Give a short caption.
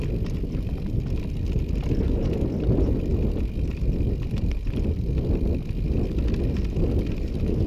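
Mountain bike riding over a rough trail: a continuous rumble of tyres and wind on the microphone, with frequent knocks and rattles from the bike over bumps.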